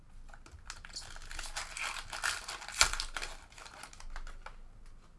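Foil trading-card pack wrapper being torn open and crinkled, the crackling loudest between about a half and three seconds in, with one sharper snap in the middle. After that come light clicks of the cards being slid out and handled.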